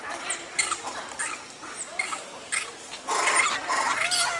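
Long-tailed macaques giving short high squeaks and calls, with a louder, noisier stretch of calling and scuffling starting about three seconds in.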